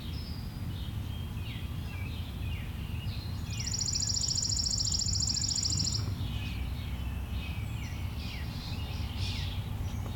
Soundscapes > Nature
Chipping Sparrow breezy Sunday 5 18 2025 MKH8070
The pleasant trilling of the pretty Chipping Sparrow ( Spizella-passerina) recorded on Sunday May 18, 2025 in a small town in Illinois. I've always enjoyed hearing the trill of this pretty bird. Since they are migratory, they are not around in Illinois during winter, so it is very good to be hearing them once again. I've always thought the gentle trilling of the Chipping Sparrows sounds a bit like a high-pitched sewing machine. Equipment- Sound Devices MixPre 3 ii Microphone- Sennheiser MKH 8070